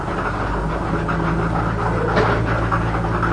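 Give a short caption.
Lottery ball-draw machine running.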